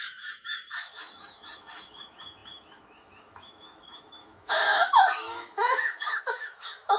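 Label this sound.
laughter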